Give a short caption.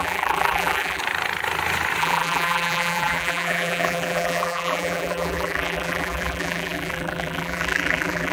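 Nepal Army helicopter's turbine and rotor running loud and steady at takeoff power as it lifts off the slope and climbs away.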